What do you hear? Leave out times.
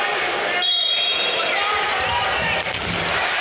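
A handball being bounced on the hard indoor court during play, over the steady din of a large arena crowd.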